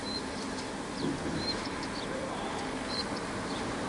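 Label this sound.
vehicle ambience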